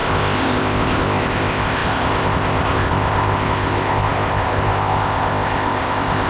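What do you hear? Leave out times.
City street traffic.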